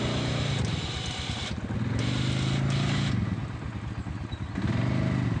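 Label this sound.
ATV engine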